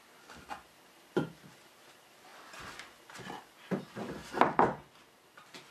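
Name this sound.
wooden boards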